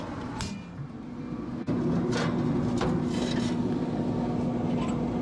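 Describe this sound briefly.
Electric pellet smoker switched on.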